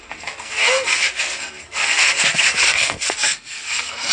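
Rough rubbing, scraping noise in uneven strokes, starting about half a second in and dipping briefly near the middle.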